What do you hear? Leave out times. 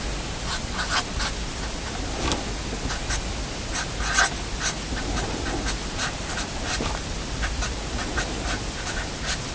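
Felt-tip permanent marker writing on paper: a faint, irregular run of short strokes and taps as letters and symbols are drawn.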